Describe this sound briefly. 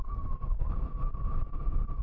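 Kawasaki Z400 parallel-twin motorcycle cruising at road speed, heard as a heavy wind-buffeted rumble on the mic.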